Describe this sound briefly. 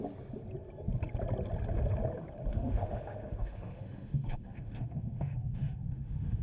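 Muffled underwater sound of a scuba dive recorded through a camera housing: a low rumble with the bubbling of divers' exhaled air, two short hisses and a few clicks.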